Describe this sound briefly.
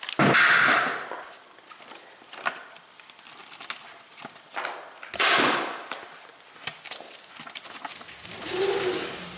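Irregular knocks, thuds and rustling from books and wooden shelves being handled and a glass-fronted bookcase being pushed, with a few short sounds that slide downward in pitch.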